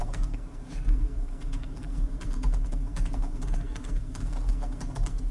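Typing on a computer keyboard: a quick, irregular run of keystroke clicks over a low steady hum.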